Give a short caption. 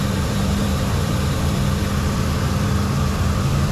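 Flour-mill (atta chakki) machinery running steadily as wheat is fed and cleaned: a constant low motor hum under a dense hiss of moving machinery and grain.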